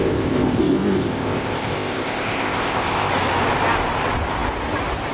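Cars driving past on a city street: a steady noise of tyres and engines, with a faint voice near the start.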